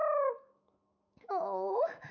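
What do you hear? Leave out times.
A woman's voice making squeaky creature noises for little bug puppets: five short high yips, each falling in pitch.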